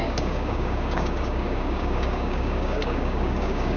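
Party bus engine idling steadily with a low rumble, with scattered voices of people talking over it.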